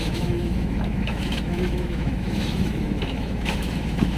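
Small fishing boat's engine running steadily with a low hum, under wind on the microphone and a few faint knocks.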